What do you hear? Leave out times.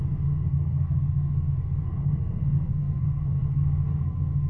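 Stadler GTW diesel-electric multiple unit running along the line: a steady low drone from the engine mixed with the rumble of the wheels on the rails.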